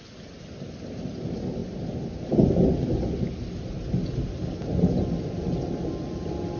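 Low rumble of thunder in a heavy rainstorm, fading in and swelling loudest about two and a half seconds in.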